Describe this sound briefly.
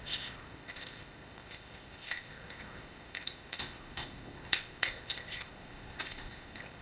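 Irregular sharp metallic clicks and clinks, a few at a time with pauses between, from a socket wrench and extension working on the aluminium case of a Rotax V800 four-stroke engine.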